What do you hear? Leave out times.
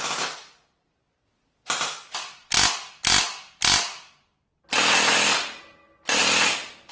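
Airsoft electric gearbox cycling.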